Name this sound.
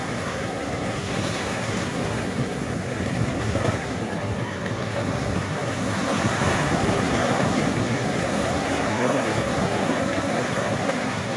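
ocean waves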